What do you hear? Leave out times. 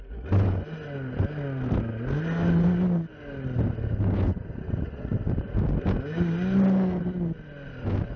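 Stihl FS 460 two-stroke clearing saw cutting through young spruce and brush. The engine speed rises and falls over and over as the blade goes into stems, with many sharp clicks and snaps from wood struck by the blade.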